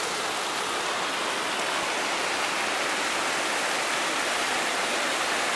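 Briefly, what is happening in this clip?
River water pouring over the lip of a concrete crossing and churning into whitewater below.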